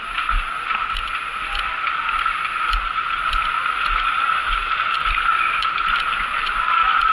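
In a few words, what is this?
footsteps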